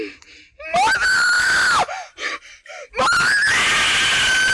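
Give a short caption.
A woman screaming: two long, loud screams held at a steady pitch.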